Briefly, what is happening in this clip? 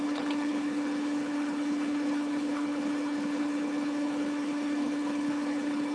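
Steady electrical hum: one constant low tone with fainter overtones over light hiss.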